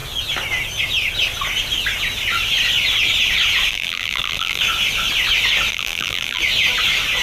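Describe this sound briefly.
A large flock of young Nati cross chickens calling together.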